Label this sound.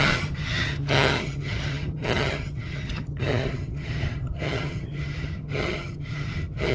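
breathing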